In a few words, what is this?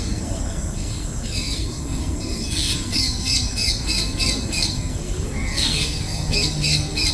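birds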